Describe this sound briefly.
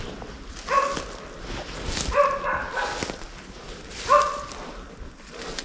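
Wachtelhund (German spaniel) barking, a few barks in short bouts with pauses between them, at a moose it has tracked down. Footsteps rustle through low undergrowth.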